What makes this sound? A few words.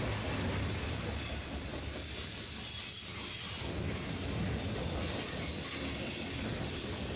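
freight train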